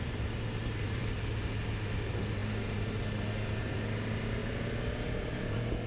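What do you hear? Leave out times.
BMW S1000RR inline-four engine heard from on board at speed, its note rising and falling repeatedly as the throttle is opened and closed, over a steady rush of wind.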